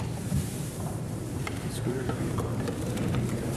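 Hearing-room background noise: scattered sharp clicks and the rustle of papers and people moving about, over a low murmur.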